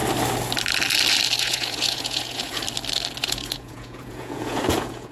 Sound effects > Objects / House appliances
FOODIngr-Samsung Galaxy Smartphone, CU Cereal, Pour Into Plastic Bowl Nicholas Judy TDC
Cereal being poured into plastic bowl.
bowl, cereal, foley, Phone-recording, plastic, pour